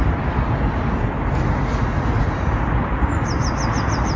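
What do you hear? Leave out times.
Steady low rumble of wind buffeting the microphone outdoors.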